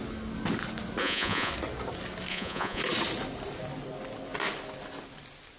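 Footsteps crunching over rubble and debris on a concrete floor, with several sharp clatters and knocks, the loudest about three seconds in.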